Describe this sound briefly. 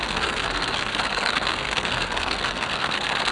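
Steady rain hitting a car's roof and windshield, mixed with the hiss of tyres on a wet road, heard from inside the moving car's cabin.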